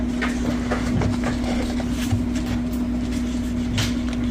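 Steady low hum with a few faint, light taps and rustles scattered through it.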